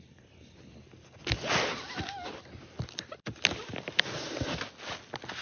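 Rustling, scraping and sharp knocks of dogs' bodies and bedding rubbing against a phone's microphone, starting about a second in, with a brief wavering squeak soon after.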